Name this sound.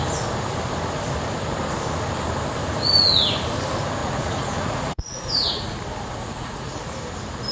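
bird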